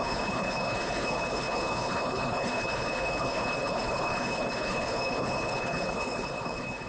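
FPZ K series side channel blower running steadily: an even rushing noise with a strong high-pitched whistle riding on top, plus fainter higher tones. This is the tonal whistle typical of evenly spaced impeller blades. The sound eases slightly near the end.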